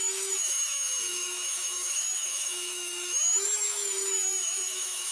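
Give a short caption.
Dremel rotary tool with an abrasive sanding attachment, running flat out while grinding paint off a steel dirt-bike frame: a steady high whine that wavers in pitch.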